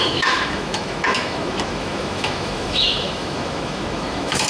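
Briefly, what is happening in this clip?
Hand tools on engine bolts: a ratchet wrench clicking and metal tools knocking against the engine, with several sharp clinks.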